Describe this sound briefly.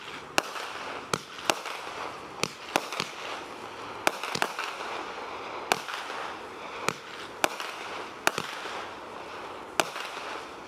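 Great Grizzly 200-gram 25-shot repeater firework cake firing.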